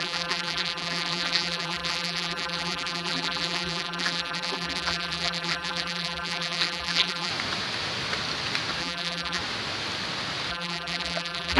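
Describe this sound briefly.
Steady rain: a continuous hiss with scattered ticks of single drops.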